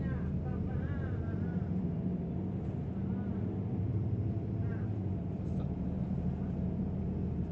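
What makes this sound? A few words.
bus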